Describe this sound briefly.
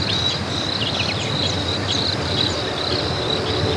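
Crickets chirping in a steady high-pitched chorus.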